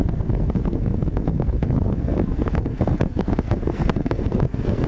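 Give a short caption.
Road and engine noise of a moving car heard inside the cabin: a loud steady low rumble with frequent small clicks and knocks throughout.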